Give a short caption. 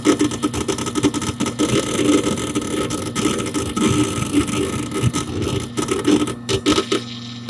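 Hard disk drive inside a Dell Dimension 4700 desktop, busy with disk activity: rapid, irregular seek clicking and chattering over the steady hum of the running computer, picked up from inside the case close to the drive.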